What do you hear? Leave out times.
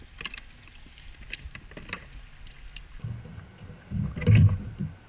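Knocks, thumps and handling noises on a plastic fishing kayak while a caught fish is handled aboard.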